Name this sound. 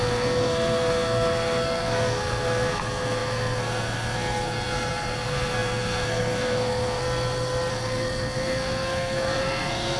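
model airplane engine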